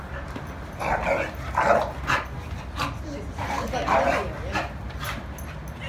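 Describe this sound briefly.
Two dogs play-fighting, giving short barks and yips in bursts.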